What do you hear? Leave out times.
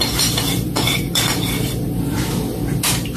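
Light, scattered clicks and taps of a ceramic plate and fingers as strips of sliced sausage are picked off it and dropped onto parchment on a baking tray.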